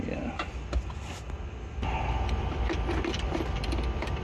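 Handling of a clear plastic parts organizer box: a series of separate sharp clicks and light rattles of the box and the small parts inside it.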